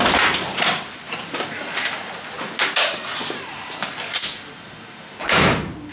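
Irregular knocks and clicks of hard objects being handled, ending with one louder bang about five and a half seconds in that rings briefly and dies away.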